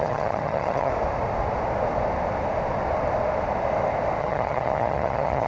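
Steady outdoor background noise, an even hiss with no distinct events in it.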